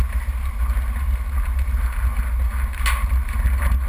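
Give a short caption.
Off-road 4x4 driving along a rough dirt track: a steady, heavy low rumble of engine and road vibration, broken by four short sharp knocks as the vehicle jolts over the ruts.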